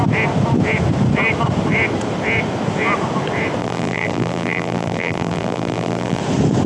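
A bird giving a steady series of short, high calls, about two a second, which stop about five seconds in. Wind rumbles on the microphone underneath, swelling near the end.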